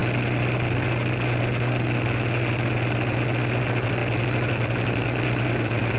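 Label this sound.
scooter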